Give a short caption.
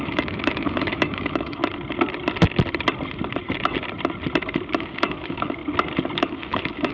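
Mountain bike rolling along a trail: steady tyre noise with many small clicks and rattles from the bike.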